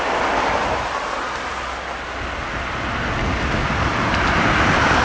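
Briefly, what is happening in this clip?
Hiroden low-floor articulated trams running past on street track: a steady rumble of steel wheels on rail, swelling and fading as the cars go by, with a few clacks over rail joints.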